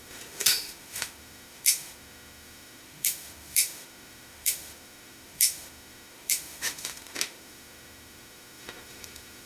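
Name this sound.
wire connector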